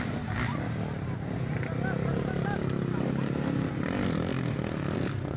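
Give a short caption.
Underbone motocross motorcycle engines revving and running, their pitch rising and falling as the bikes accelerate around the track, over spectators talking.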